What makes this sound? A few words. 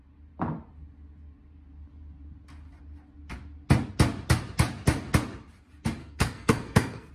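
hammer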